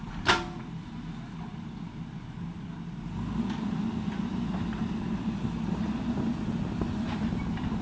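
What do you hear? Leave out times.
JCB backhoe loader's diesel engine running.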